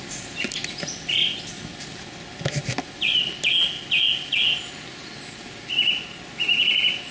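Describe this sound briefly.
A small songbird calling over and over: short, clear chirps in quick runs of three to five, with pauses between the runs. The uploader wonders whether it is a wren.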